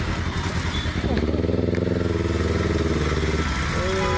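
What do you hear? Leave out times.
Kawasaki Ninja ZX-10R's inline-four engine running in slow traffic.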